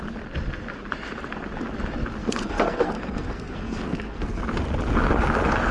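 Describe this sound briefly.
Mountain bike riding fast down a dirt trail: wind rumbling on the microphone, over tyre noise on dirt and rock, with scattered sharp knocks and rattles from the bike on rough ground.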